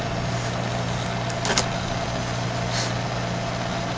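Steady low electrical hum with an even hiss behind it, the recording's background noise with no one speaking, and a faint click or two.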